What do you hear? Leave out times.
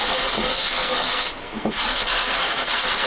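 Sandpaper rubbed back and forth over the blued steel of a rifle receiver, a continuous scratchy sanding that roughens the surface for gluing a scope-mount base.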